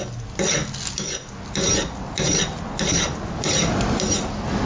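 Steel hand file rasping across the side of a rusty hatchet head, smoothing down the hammered-out sides, in even strokes a little under two a second. The strokes stop near the end.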